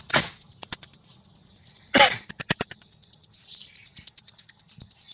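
Steady high-pitched insect buzz from the surrounding forest, with scattered sharp clicks and one short, harsh, cough-like burst about two seconds in, the loudest sound.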